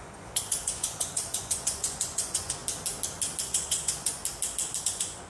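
Paintbrush loaded with white paint tapped rapidly against a wooden stick, about six light wooden clicks a second, flicking a spatter of paint onto the paper to make stars. The tapping starts about half a second in and stops shortly before the end.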